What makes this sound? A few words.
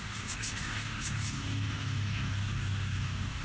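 engine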